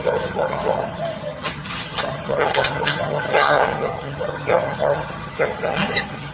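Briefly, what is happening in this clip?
Several dogs making short, high cries over and over, with no pause.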